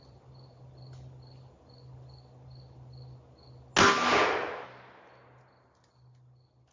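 A single shot from a Ruger GP100 revolver with a five-inch barrel, firing a standard-pressure .38 Special 125-grain Remington Golden Sabre round, about three and a half seconds in. It is a sharp crack with about a second of echo trailing away.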